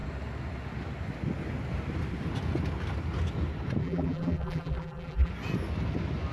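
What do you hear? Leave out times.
Engine and road rumble from an open-topped car driven along a rough country road, with wind noise.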